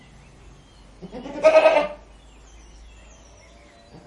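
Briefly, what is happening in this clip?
Goat bleating.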